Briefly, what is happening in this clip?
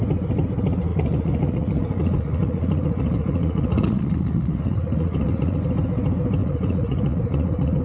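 Harley-Davidson FXDR 114's Milwaukee-Eight 114 V-twin through a Two Brothers Comp-S 2-into-1 exhaust.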